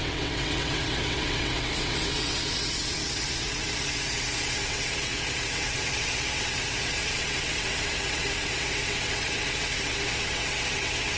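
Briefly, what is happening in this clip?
Bench belt sander running, its motor humming steadily.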